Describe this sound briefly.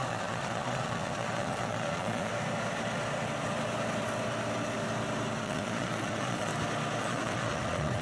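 John Deere 6215R tractor's six-cylinder diesel engine idling steadily.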